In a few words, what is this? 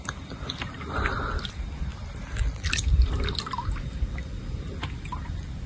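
water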